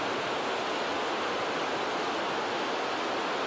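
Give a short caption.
Steady rushing of a large waterfall's cascading water, heard close by.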